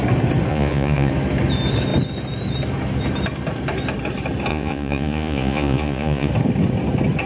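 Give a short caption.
Mitsubishi Canter dump truck's diesel engine running steadily as the truck drives over a rough dirt track under a full load of soil.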